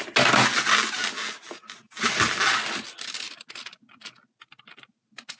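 An eyeshadow palette and its cardboard box being handled: two loud bursts of scraping and knocking, about half a second in and again about two seconds in, then light clicks and taps.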